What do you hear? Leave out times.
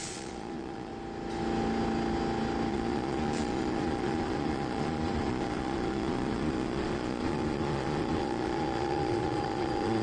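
R46 subway train standing in the station with its equipment humming steadily.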